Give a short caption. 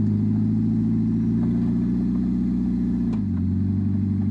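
Nissan Versa four-cylinder engine.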